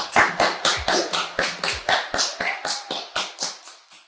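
Hands clapping in quick, even claps, about six a second, growing fainter near the end.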